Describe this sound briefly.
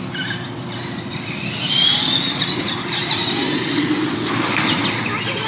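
Traxxas Stampede VXL radio-controlled trucks' brushless electric motors whining, the pitch gliding up and down as they speed around.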